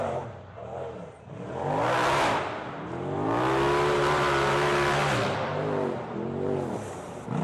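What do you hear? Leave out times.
Race-prepared Polaris RZR side-by-side's engine revving hard on a steep rocky hill climb.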